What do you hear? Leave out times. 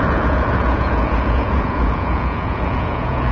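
Berlin low-floor tram running along street-side track and passing close.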